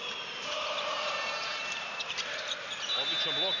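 Live basketball game sound in an arena: a ball bouncing on the hardwood court and short high sneaker squeaks over steady crowd noise. A man's commentating voice comes in near the end.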